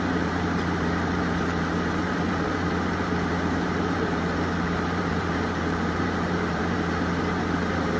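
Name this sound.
diesel locomotive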